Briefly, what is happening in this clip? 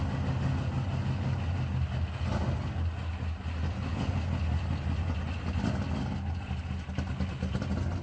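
1957 Chevy gasser's engine running loud, its level rising and falling as the car moves out of the garage.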